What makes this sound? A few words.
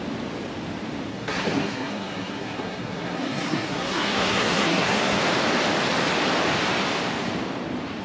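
ocean waves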